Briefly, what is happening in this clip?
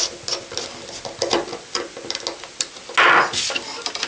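Small screwdriver turning the lid screw of a plastic BT78A telephone junction box.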